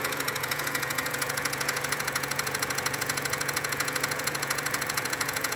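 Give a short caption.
Homemade pulse motor running: a magnet-fitted fidget-spinner rotor spins fast while a homemade mechanical reed switch clicks rapidly as it pulses the coil, making a steady, fast clicking buzz over a low hum.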